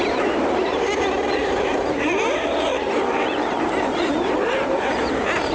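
Seabird breeding colony: a dense, continuous chorus of many overlapping calls, with a few sharp clicks near the end.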